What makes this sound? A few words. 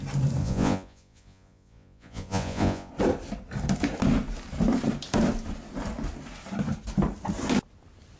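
cardboard box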